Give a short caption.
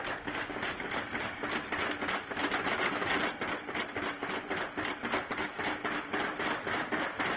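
Summer toboggan sled running fast down a metal trough track, rattling and clattering continuously with a steady hum underneath.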